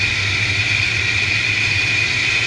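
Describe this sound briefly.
Snowmobile engine and track running steadily while the sled cruises along a packed trail, its note holding even with no big revs or stops.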